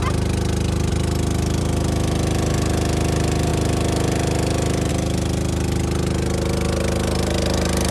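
Small river boat's engine running steadily and loudly, with a fast, even beat.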